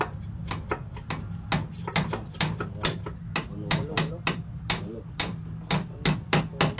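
Hammer striking nails through split-bamboo slats into a wooden bench frame: a quick, uneven run of sharp blows, roughly three a second, some landing in close pairs.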